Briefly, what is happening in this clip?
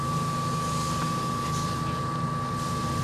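Steady machine drone with a constant high-pitched whine running over it, unchanging throughout, with a few faint clicks.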